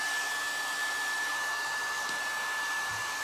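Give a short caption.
Handheld hair dryer blowing steadily with a constant high whine over its airflow noise, drying fresh paint on a plaster frame.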